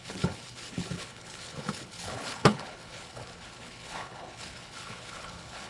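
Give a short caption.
Gloved hands tossing and mixing a big stainless-steel bowl of japchae glass noodles and vegetables in sauce: irregular crackly rustling with scattered clicks.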